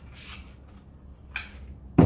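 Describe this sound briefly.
Half-inch wire fitting brush scrubbing the inside of new brass plumbing fittings in short, quick scratchy strokes, cleaning them before soldering.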